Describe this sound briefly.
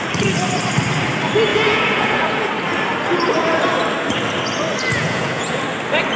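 Indoor volleyball rally: the ball struck by hands several times, with players shouting to each other.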